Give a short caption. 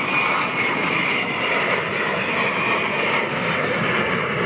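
F-35B's jet engine and lift fan running at high power in slow, gear-down STOVL flight: a steady, loud jet noise with a high whine that drifts slowly in pitch.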